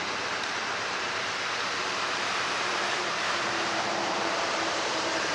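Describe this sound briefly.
Diesel locomotives led by a GE Dash 9-44CW approaching at the head of an intermodal freight train, their engine noise growing steadily louder.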